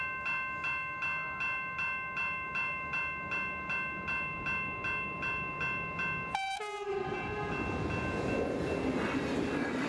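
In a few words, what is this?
crossing bell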